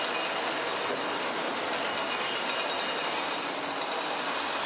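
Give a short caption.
Hydraulic excavator running steadily as it digs and loads soil, heard as an even, hiss-like machine noise that never lets up.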